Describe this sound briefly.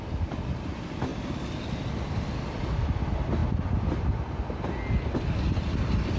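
Moving diesel-hauled passenger train heard from an open coach window: the wheels rumble on the track with a few sharp clicks, and wind buffets the microphone. The noise grows steadily louder as the train gathers speed.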